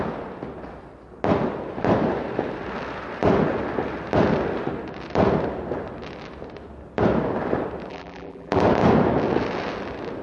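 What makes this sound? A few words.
fireworks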